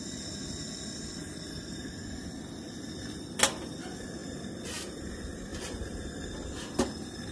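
A few sharp metallic clicks from the door knob of a Coleman camp oven being turned, the loudest about three and a half seconds in, over a steady low rushing background.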